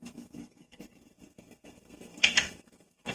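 Muffin pan being handled and slid onto a metal oven rack: a few faint clicks, a lull, then one short sharp metallic scrape about two and a half seconds in.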